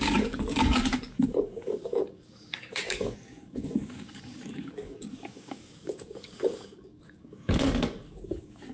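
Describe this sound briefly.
Blade cutting and sawing through pumpkin rind while carving a jack-o'-lantern face.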